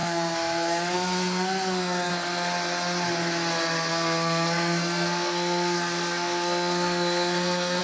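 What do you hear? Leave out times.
Stihl chainsaw running at high revs as it makes a vertical plunge cut through a large eucalyptus log, guided by a homemade Alaskan chainsaw mill.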